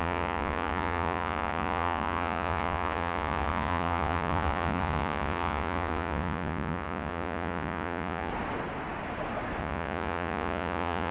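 Steady road-traffic noise, a broad rushing with a low hum, which eases off a little midway and swells again near the end.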